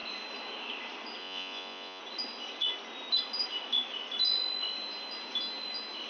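Wind chime ringing faintly: clear high notes at several pitches, thickest from about two and a half seconds in, over a steady background hiss.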